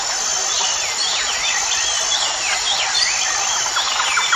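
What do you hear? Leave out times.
Jungle ambience: a continuous high-pitched insect drone.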